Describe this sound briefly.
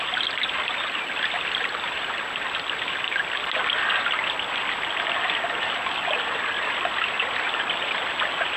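Shallow stream running over stones: a steady babbling trickle with small splashes.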